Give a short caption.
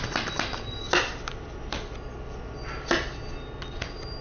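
A tarot deck being shuffled and handled.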